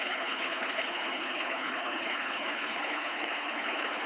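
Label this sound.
tractor engine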